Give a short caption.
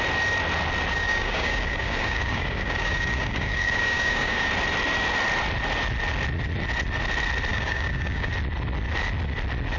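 Boeing 747-200F freighter's jet engines running at low power: a loud, steady high whine over a rushing roar.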